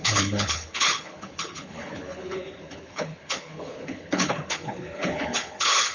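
Clattering and rustling of electrical cables being pushed and pulled among plastic circuit breakers inside a metal distribution panel, in several short bursts.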